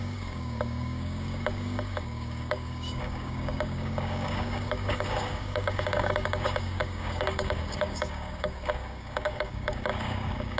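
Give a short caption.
BMW R1200GS boxer-twin engine running on the move.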